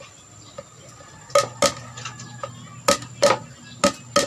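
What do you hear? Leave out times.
Bolo knife blade whittling a thin green bamboo stick on a wooden stool: sharp clicks and taps in quick runs, with short pauses between runs.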